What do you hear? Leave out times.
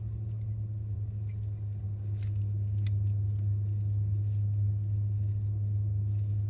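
Steady low cabin hum inside an Airbus A310-300 standing at the gate, with a few faint clicks.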